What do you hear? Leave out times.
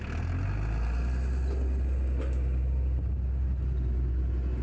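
Ursus 1614 tractor's diesel engine running under load while it pulls a disc harrow. The engine note drops and picks up again several times.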